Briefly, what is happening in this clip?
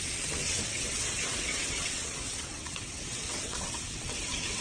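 Diced beef sizzling as it sears in a hot skillet over a gas burner, a steady frying hiss.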